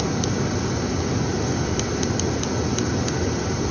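Steady low rumble inside the cabin of a Toyota Avalon idling with its engine running, with a few faint clicks as the dash cam's menu buttons are pressed.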